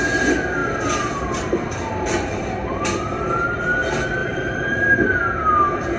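Fire engine siren wailing in slow sweeps: its pitch falls steadily for about two and a half seconds, then rises again and starts to fall near the end, over a noisy street background.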